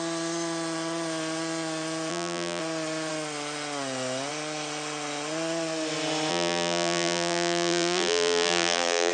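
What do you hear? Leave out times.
Chainsaw on a Logosol Woodworker's Mill running hard as it rips lengthwise through a log.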